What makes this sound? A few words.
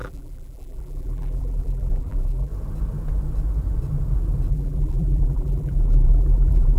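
car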